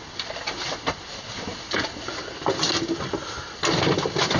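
Footsteps on the loose rock and gravel of a mine tunnel floor: a few faint scattered steps, coming closer together near the end.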